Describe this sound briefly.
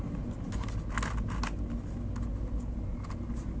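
Skewb-type twisty puzzle being turned by hand: faint, irregular clicks and light scraping as its pieces slide and snap past each other during a series of turns.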